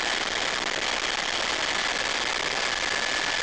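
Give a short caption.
Helicopter in flight heard from inside the cabin: loud, steady engine and rotor noise.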